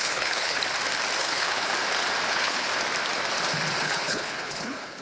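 A large seated audience applauding, the clapping fading away near the end.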